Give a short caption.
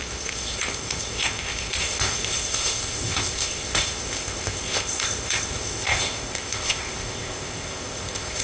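Kitchen prep noises: scattered light clicks and knocks of utensils and dishes being handled, a few sharp taps at a time, over a faint steady low hum.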